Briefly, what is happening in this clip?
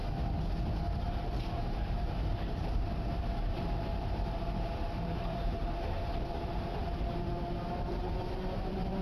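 Sangi Railway Hokusei Line narrow-gauge train heard from inside the car while running: a steady, loud noise of wheels on rail. Several thin whining tones slowly glide up and down in pitch through most of it.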